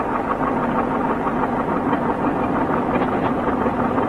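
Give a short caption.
An engine running steadily with a rapid, even beat.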